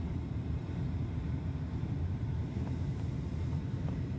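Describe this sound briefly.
Steady low roar of an airliner cabin in flight on descent: engine and airflow noise heard from a window seat.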